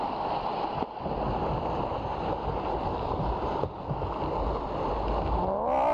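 Fast water rushing and churning around a canoe running down a small white-water drop in a river, a steady hiss with a low rumble joining about a second in. Near the end a person lets out a drawn-out whoop that rises and falls in pitch.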